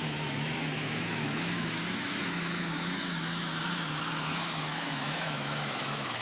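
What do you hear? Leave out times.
Turbocharged diesel pulling tractors under full throttle.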